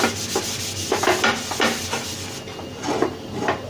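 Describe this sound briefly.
Folded tissue paper wiping oil across a hot nonstick tawa.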